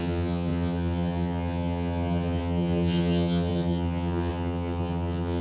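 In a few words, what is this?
ambient noise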